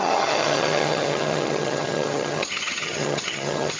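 Theatre organ playing sustained tones, then about two and a half seconds in its pneumatic percussion takes over, striking in a steady beat about twice a second with a bright metallic ring.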